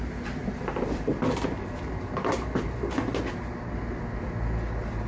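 Light, scattered knocks and clatter, as of objects being handled and shifted among boxes, with a low rumble near the end.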